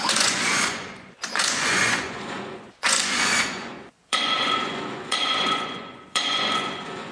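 Hammer blows on steel, about one a second. The first three are dull, and from about four seconds in each blow leaves the metal ringing with a clear tone that fades before the next.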